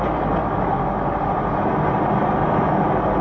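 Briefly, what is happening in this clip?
Engine of a timber-laden logging truck running steadily as it drives.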